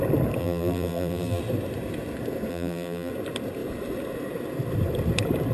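Muffled underwater noise during a scuba dive: low rumbling and gurgling of water and bubbles. It swells near the start and again about four and a half seconds in, with a few faint clicks.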